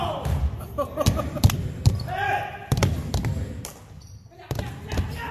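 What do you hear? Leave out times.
Indoor basketball play: a basketball bouncing on a hardwood gym floor with sharp, repeated thuds, mixed with sneaker squeaks and indistinct players' calls echoing in the hall.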